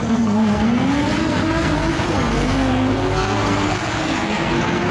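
A V8 Chevrolet Camaro and a four-cylinder Acura launching side by side down a drag strip: engines held at steady high revs, then climbing in pitch through the gears, with a shift about two seconds in and another about four seconds in.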